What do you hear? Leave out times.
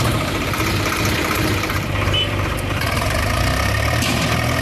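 Diesel engines of a Swaraj tractor and a JCB 3DX backhoe loader running steadily.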